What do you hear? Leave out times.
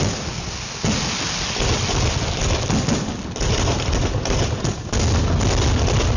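Fireworks display.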